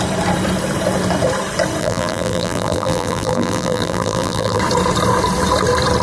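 Kitchen faucet running a steady stream of tap water into a small glass, filling it.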